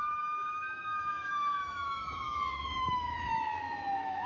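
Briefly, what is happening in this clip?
Fire engine siren wailing in long, slow rising and falling sweeps, with several sweeps overlapping, over the truck's engine and tyre rumble.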